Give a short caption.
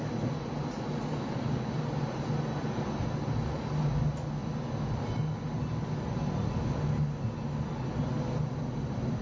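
Hong Kong Light Rail Phase I train running, heard from inside the passenger cabin: a steady low hum with wheel-on-rail rumble, the hum swelling a few times as the train picks up speed.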